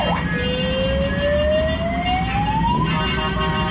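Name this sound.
siren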